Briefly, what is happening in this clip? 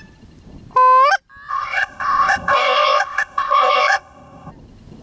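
Geese honking: a run of short, quick honks.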